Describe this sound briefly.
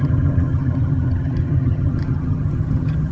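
1986 Oldsmobile Cutlass G-body's engine idling steadily, a low rumble that grows gradually louder.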